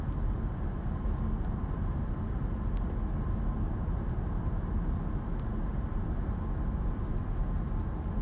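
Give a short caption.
Steady road noise of a car cruising at motorway speed, heard from inside the cabin: a constant low rumble of tyres and engine.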